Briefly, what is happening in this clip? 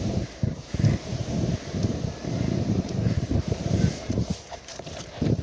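Plastic pulka sled sliding down a snowy slope, its hull scraping over the snow with an irregular run of low bumps and thuds.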